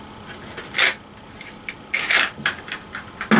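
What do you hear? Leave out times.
Screws and a cordless drill handled on a plywood floor.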